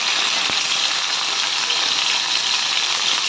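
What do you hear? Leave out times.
Seafood (squid rings and shrimp) sizzling steadily in hot oil with garlic in a non-stick pan, stirred with a slotted spatula, with a few light clicks of the spatula against the pan.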